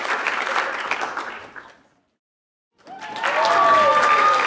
Various Theatre Applause
Various medium sized audience applauses.
applause, clapping